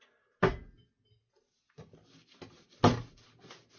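Two short, sharp thuds about two and a half seconds apart, made by handling things on a desk, with faint rustling and small clicks between them.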